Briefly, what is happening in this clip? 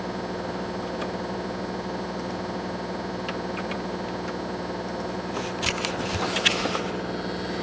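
50 W laser engraver/cutter running while it cuts acrylic: a steady machine hum made of several steady tones.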